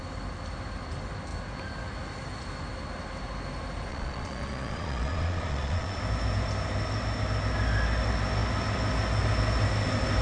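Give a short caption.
General Motors GT22CW diesel-electric locomotive running as it approaches and passes close by with a container train. Its deep engine rumble grows steadily louder.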